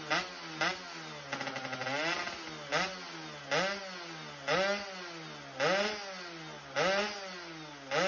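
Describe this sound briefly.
Yamaha F1ZR two-stroke underbone motorcycle engine revved in quick, repeated throttle blips, each one rising and falling in pitch, with a couple of longer revs between them. This is the engine being tuned for the raspy 'ngorok' exhaust note.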